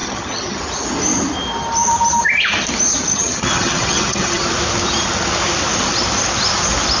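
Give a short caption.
Outdoor birdsong.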